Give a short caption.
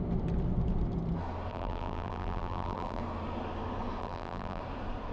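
Toyota pickup's engine idling steadily, heard from inside the cab.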